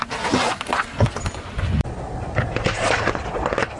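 Car tyre rolling slowly over rough asphalt and pressing down on objects, with many short sharp cracks and crunches of grit under the tread over a low rumble. The sound changes abruptly about halfway through.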